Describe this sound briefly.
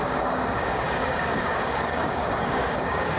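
Passenger coaches of a departing express train rolling past close by, a steady loud rumble of wheels on rail with scattered clacks.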